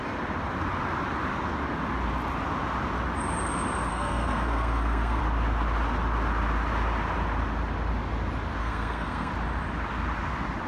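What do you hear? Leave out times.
Steady city road traffic: cars passing on a street.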